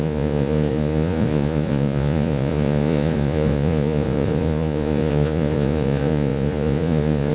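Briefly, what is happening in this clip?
Steady cabin noise inside an Airbus A320 seated over the wing: engine and airflow drone.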